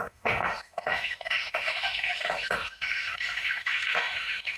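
Milkfish steaks frying in hot oil in a wok, a steady dense crackle and sizzle with a couple of louder pops near the start. The soy-sauce marinade on the fish makes the oil spatter.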